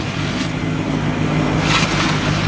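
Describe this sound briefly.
Kubota BX compact tractor's three-cylinder diesel engine running steadily while it drives over and spreads gravel with its lowered front loader bucket; gravel crunches and scrapes in waves.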